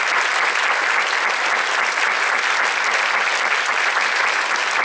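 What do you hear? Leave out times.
Audience applauding.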